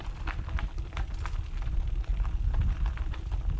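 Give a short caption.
Mountain bike setting off down a dirt trail.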